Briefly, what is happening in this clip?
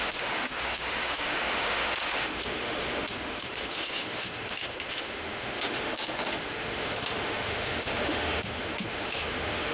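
Wooden stakes being handled and set in the ground.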